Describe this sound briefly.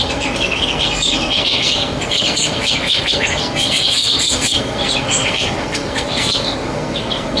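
Small backyard songbirds chirping.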